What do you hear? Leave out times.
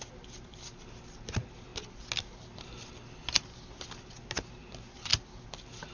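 Donruss basketball trading cards being flipped through by hand, card slid behind card, with a handful of short, sharp clicks at irregular intervals as the card edges snap.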